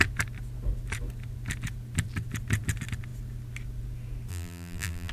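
Small germanium crystal pieces clicking and clinking as they are shaken out of a small vial onto paper: a quick run of clicks at the start, then scattered clicks that thin out toward the end.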